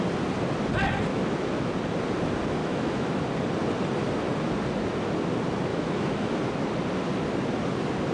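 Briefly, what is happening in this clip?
Steady rushing noise of rough sea surf breaking on a rocky shore, mixed with wind.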